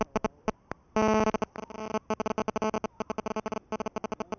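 Fishing reel drag clicking as a hooked fish pulls line, the clicks running together into a brief loud buzz about a second in, then coming quickly again.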